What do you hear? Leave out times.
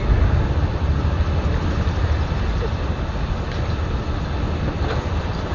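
Komatsu hydraulic excavator's diesel engine running with a steady low rumble during building demolition.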